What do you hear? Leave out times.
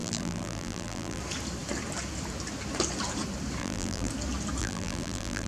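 Small splashes and drips of water as young monkeys swim and climb in a pool, over a steady low hiss.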